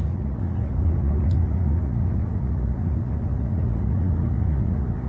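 Steady low background rumble, with a single faint tick about one and a half seconds in.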